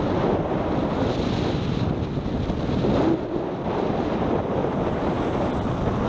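Wind buffeting the microphone in a steady rumble, over surf washing against the rocks of a jetty.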